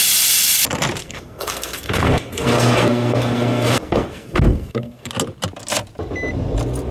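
Car sounds in quick succession: a door thudding shut, a steady motor hum for about a second, and keys jangling in the ignition as the key is turned.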